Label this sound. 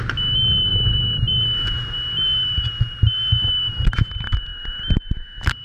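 wind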